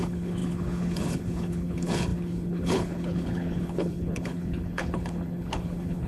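A sailboat under way: a steady wash of wind and water with a steady low hum, and several sharp clicks and knocks from deck gear as the crew works the traveler and lines.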